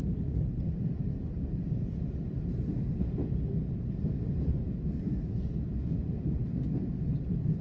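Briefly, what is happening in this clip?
Steady low rumble of a moving passenger train heard from inside the carriage, its wheels running on the rails, with a few faint clicks.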